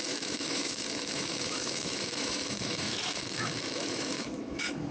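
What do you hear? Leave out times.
Stick-welding arc crackling and hissing steadily as a rod electrode runs a bead joining a steel plate to a steel bar.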